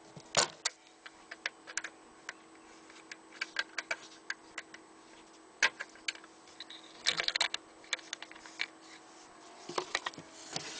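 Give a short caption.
Irregular clicks, knocks and rattles from handling an antique sewing machine's wooden carrying case: the cover fitted onto its base and the small metal hook latches and lock plate worked by hand.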